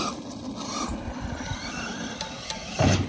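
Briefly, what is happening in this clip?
Traxxas Maxx electric RC monster truck running on dirt: its brushless motor whines and its tyres rush over the ground as it passes close.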